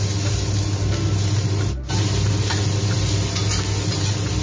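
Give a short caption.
Diced bell peppers and onion sizzling in hot oil in a wok while a metal spatula stirs and scrapes them, over a steady low hum.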